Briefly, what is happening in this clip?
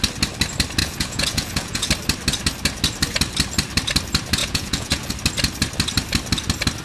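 1954 AKITU Type 2MB 3 hp oil and diesel-fuel stationary engine, a single-cylinder Japanese farm engine, running steadily with even, regular exhaust beats.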